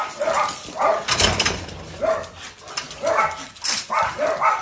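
A dog barking repeatedly, about ten short barks in uneven runs of two or three. A brief low rumble about one and a half seconds in.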